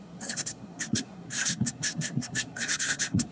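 A pen writing on paper, faintly: a quick run of short strokes as an equation is written out.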